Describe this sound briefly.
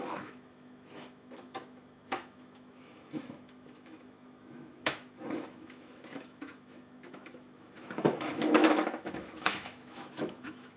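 Plastic laptop case parts of a Dell XPS L501X being pried apart and handled.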